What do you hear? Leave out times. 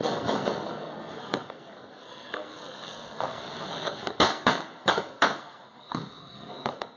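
Ground fireworks going off on a tiled floor.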